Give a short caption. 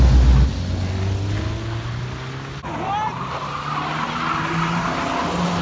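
A car's engine revved hard on launch.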